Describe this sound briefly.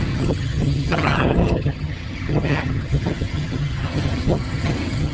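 Wind buffeting the camera microphone as a mountain bike rolls fast down a dirt trail, with tyre noise on the dirt and scattered clicks and knocks from the bike.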